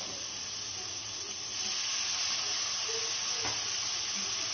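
Chicken cubes frying in tikka masala in a hot wok, a steady sizzle and hiss that jumps louder about two seconds in as a splash of water hits the hot pan and turns to steam.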